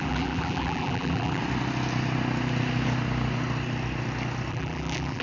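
Steady low hum of road traffic, a vehicle engine running, with a single sharp knock near the end.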